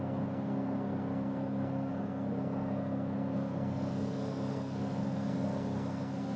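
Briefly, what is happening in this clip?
An engine running steadily at a constant speed, with faint wavering tones above its steady hum.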